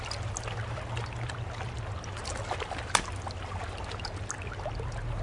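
Water trickling and lapping, with many small scattered clicks and one sharper click about three seconds in, over a low steady hum.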